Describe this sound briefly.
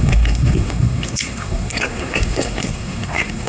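Close-up chewing of pan-fried pelmeni.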